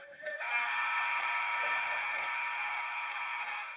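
Gym scoreboard horn sounding one long, steady blast of a bit over three seconds, starting about half a second in, in a large echoing gym. It marks the end of a timeout, with the players heading back onto the court.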